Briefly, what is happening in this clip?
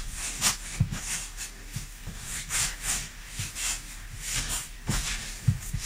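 Hands kneading soft flatbread dough on a floured worktop: irregular soft thumps and pats, with rubbing and scuffing between them.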